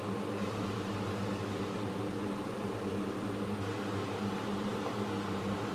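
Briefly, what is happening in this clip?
WEN benchtop wood lathe running steadily with a constant hum while friction polish is rubbed onto the spinning pen blank with a cloth.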